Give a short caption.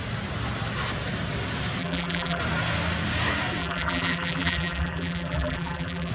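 Steady outdoor background noise, a low rumble under a hiss.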